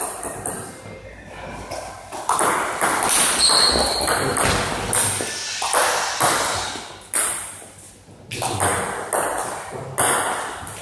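Table tennis rally: the ball clicking sharply off the players' bats and bouncing on the table in quick, uneven succession, each hit ringing briefly in the hall.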